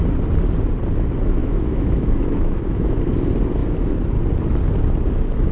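Motorcycle riding at road speed: a steady drone of engine and road noise, with wind rumbling on the microphone.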